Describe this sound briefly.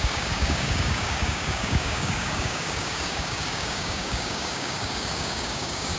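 A mountain river running over rocks and small falls into clear pools, a steady rush of water.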